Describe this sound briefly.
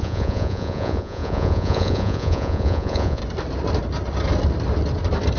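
Empty steel barrel rolling on a hard floor: a steady low rumble, full of small rattles and knocks.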